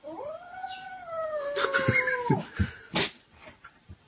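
A kitten's single long, drawn-out meow lasting about two seconds, its pitch rising at first and then slowly falling. A few sharp knocks follow near the end, the last of them the loudest sound.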